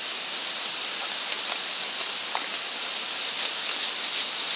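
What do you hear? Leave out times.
Steady heavy rain, an even hiss with a fine patter of drops.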